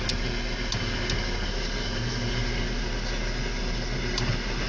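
Downed live power line arcing in a fallen tree: a steady low hum and noise, heard from inside a car, broken by sharp snaps, three in the first second and a half and one more near the end.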